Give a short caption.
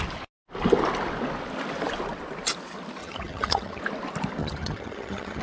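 Shallow seawater sloshing and trickling around feet wading over a rocky reef flat, with small clicks and knocks of rock and shell underfoot.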